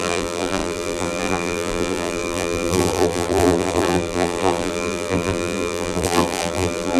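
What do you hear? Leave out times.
Serrated bread knife sawing through a crusty sourdough loaf in several bouts of crackly strokes, with the crust crunching. Under it runs the steady hum of a home electric mixer motor kneading bread dough.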